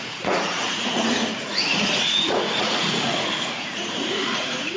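Several R/C monster trucks racing on a concrete floor: motors whining and tyres running, with a rising whine about two seconds in. Sharp knocks about half a second and two and a half seconds in sound like trucks hitting or landing off the ramps.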